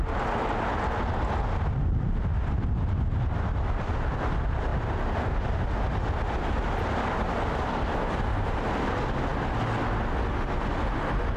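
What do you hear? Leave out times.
Wind buffeting the microphone over a steady, broad outdoor rumble, loud and unbroken, with no clear rise or fall of a passing jet.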